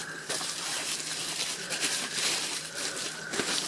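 Clear plastic bubble-wrap sleeve crinkling and rustling as it is worked off a laptop battery by hand, a steady run of small crackles.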